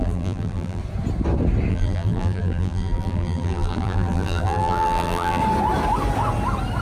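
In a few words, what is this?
steam whistle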